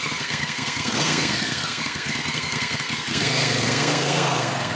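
Motorcycle engine running with a fast, even firing pulse, then revving up and down a few times from about three seconds in.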